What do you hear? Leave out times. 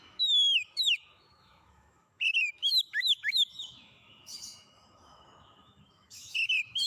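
Oriental magpie-robin (kacer) singing.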